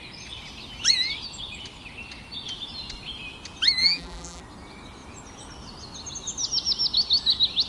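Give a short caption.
Songbirds calling.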